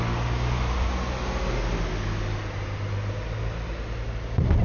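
Aerial fireworks display: a steady low rumble, then a loud, sharp boom near the end as a shell bursts.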